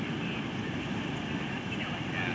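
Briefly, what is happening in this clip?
Steady low rumble of wind on the microphone, even throughout, with faint voices in the background.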